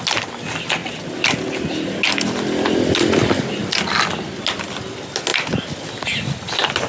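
Broken dried coconut shell halves being gathered off a stone floor and tossed into a woven basket: a dozen or so irregular knocks and clatters as the hard shells hit each other and the basket.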